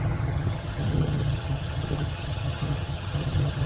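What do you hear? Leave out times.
Steady low engine drone and road noise heard from inside a vehicle's cab while it drives along a snow-covered highway.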